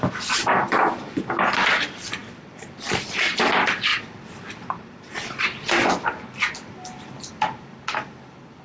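Irregular rustling and knocking of things being handled close to the microphone, stopping about eight seconds in.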